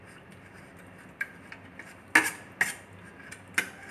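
Steel spoon clinking against a stainless steel bowl while mixing khoa into milk: four short clinks after a quiet start, the loudest about two and a half seconds in.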